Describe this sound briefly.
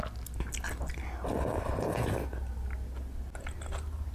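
Close-miked eating of soft momos in a runny gravy: chewing and wet mouth sounds with many small clicks, and a few louder slurping sounds.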